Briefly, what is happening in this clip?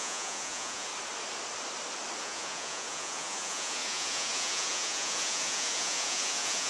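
Fast-flowing creek rushing over rocks, a steady loud wash of water.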